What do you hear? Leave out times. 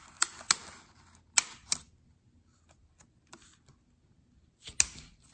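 Plastic pry pick clicking and scraping against a Surface Book 1 laptop spacebar as its clips and metal stabilizer bars are worked loose, in several bursts of sharp clicks separated by quiet pauses.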